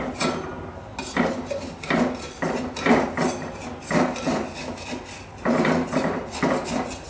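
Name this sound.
spatula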